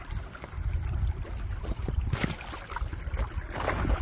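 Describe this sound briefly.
Shallow stream trickling over rocks as someone steps across it.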